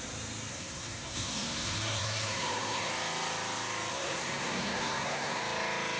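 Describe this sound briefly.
CNC metal spinning machine forming a metal workpiece, its roller pressed against the spinning part: a loud, steady hissing scrape over the machine's running drive.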